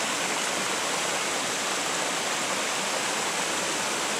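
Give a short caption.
Mountain river spilling down a low stepped weir and over rock ledges in small cascades: a steady, even rush of water.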